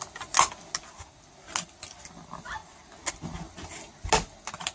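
Hands handling crocheted yarn doll hair and a rubber band: faint rustling, with two sharp clicks about half a second in and near the end.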